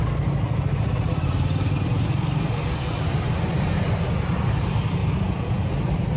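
Steady low rumble of road traffic with motor vehicles running.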